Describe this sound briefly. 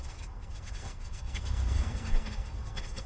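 Scattered light clicks and knocks of hands and tools working on a motorcycle's bolts and plastic body panels, over a steady low rumble.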